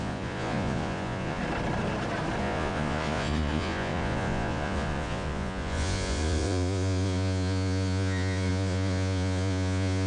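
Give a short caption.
Heavy diesel engine running unevenly, its pitch rising and falling.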